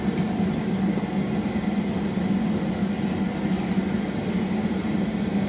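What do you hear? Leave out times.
Gas burner of a propane-fired glassblowing furnace running, a steady loud rushing noise with a low hum under it.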